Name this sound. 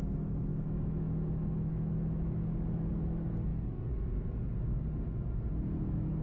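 car engine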